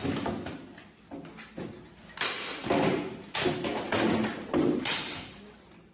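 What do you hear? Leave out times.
Swords striking shields and steel plate armour in a bout between two armoured fighters.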